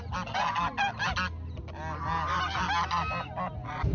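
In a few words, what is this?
goose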